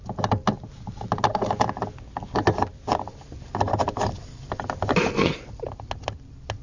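Fuel filler cap of a 1992 Volvo 740 Turbo being screwed by hand into the filler neck: plastic threads rubbing with a quick run of ratcheting clicks. A brief scrape about five seconds in.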